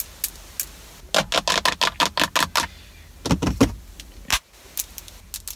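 Long acrylic nails clicking and tapping in quick runs of sharp clicks, with a dull thump about three seconds in and one loud sharp click just after.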